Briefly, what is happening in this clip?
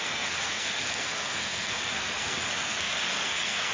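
Steady rushing hiss of heavy rain over a swollen, muddy waterfall in spate, with scattered small ticks of raindrops.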